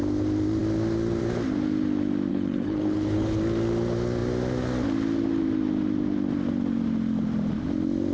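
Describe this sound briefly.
A 190cc single-cylinder four-stroke pit bike engine runs under load while ridden. Its pitch repeatedly climbs as it accelerates and drops back at each gear change or roll-off of the throttle.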